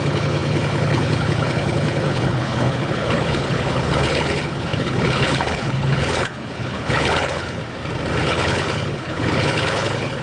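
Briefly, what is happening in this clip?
Wright Continental R975 C4 nine-cylinder air-cooled radial engine of an M4A1 Sherman tank idling.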